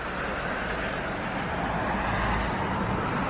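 A road vehicle driving past on the street, its engine and tyre noise growing steadily louder as it approaches.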